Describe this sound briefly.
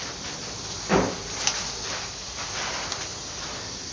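Compressed-air blow gun hissing as it blows dust out of the air compressor's intake filter element, with one short break.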